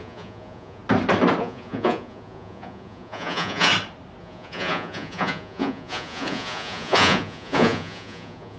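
Someone rummaging through a tool drawer: the drawer sliding and hand tools clattering and shuffling in several irregular bursts, the loudest clatter about three quarters of the way through.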